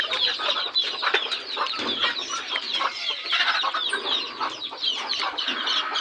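A flock of desi (country) chickens clucking, many short calls overlapping without a break.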